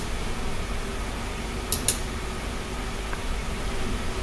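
Computer mouse clicking: two quick clicks at the start, two more about one and a half seconds in, then single clicks near the end.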